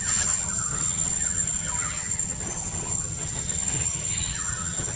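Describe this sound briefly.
Tropical forest ambience: a steady high-pitched insect drone with scattered short bird chirps throughout, over a low steady rumble.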